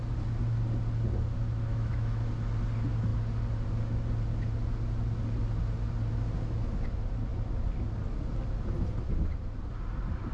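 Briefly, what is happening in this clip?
City bus driving along, heard from inside: a steady engine drone over road and tyre rumble.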